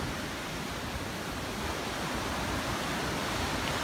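Sea surf breaking and washing over a rocky breakwater: a steady rushing hiss of foaming water that eases slightly about a second in and builds again near the end as the next wave comes in.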